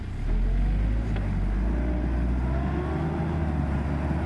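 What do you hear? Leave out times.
Engine of an off-road 4x4 SUV revving and labouring, its pitch rising and falling with the throttle.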